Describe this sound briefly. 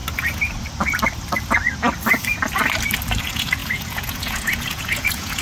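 A small group of domestic ducks quacking and chattering.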